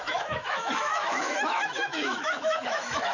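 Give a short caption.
A group of people laughing, with scattered chatter mixed in.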